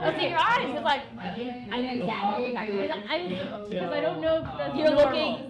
This is students chatting in the ASU CI4860 Audio Documentary class before class begins.